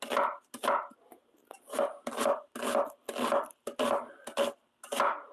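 Knife chopping vegetables on a wooden cutting board, steady strokes at about two a second, with a brief pause about a second in.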